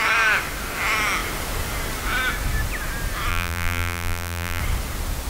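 Ravens calling: a loud call right at the start and another about a second in, then several fainter, more distant calls at intervals, over a low rumble.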